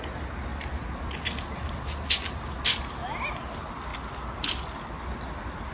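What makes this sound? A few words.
loader engine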